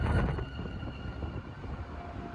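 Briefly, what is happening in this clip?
DSB passenger train (Litra ABs control car and Litra B coaches) running through the station: a steady rumble and rush of wheels on rails with a few knocks.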